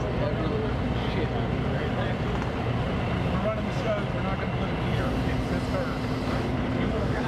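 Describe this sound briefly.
Semi-truck diesel engine running steadily as the rig is manoeuvred, with people talking nearby.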